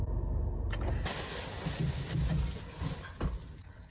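Steady low rumble inside a car's cabin. About a second in it gives way to a hiss with a few soft bumps and knocks, which fade almost to nothing near the end.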